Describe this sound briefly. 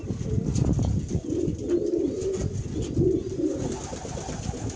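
Moroncelo pigeons cooing in repeated bouts, the courtship cooing of a pair being mated.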